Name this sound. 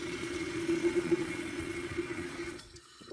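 toilet flush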